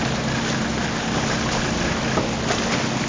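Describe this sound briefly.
Motorboat engine running steadily at speed, with wind noise on the microphone.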